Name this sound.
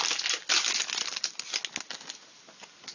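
booster pack wrapper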